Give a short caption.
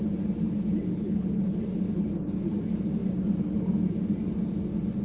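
Gravity-feed spray gun hissing steadily as it sprays base coat paint onto lure blanks, over a steady low machine hum.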